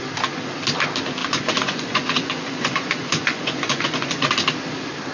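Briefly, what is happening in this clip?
Keystrokes on a computer keyboard as a password is typed: irregular short clicks in quick runs.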